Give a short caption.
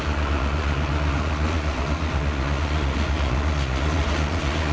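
CN diesel yard locomotives and their slug units rolling slowly past, the locomotive engines giving a steady low drone over the rumble and clatter of wheels on the rails.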